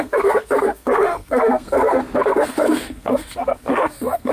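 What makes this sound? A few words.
guinea pig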